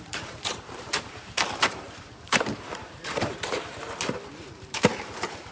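Shovels and hoes striking and scraping on gravel and wet concrete: an irregular run of sharp knocks, the loudest about five seconds in.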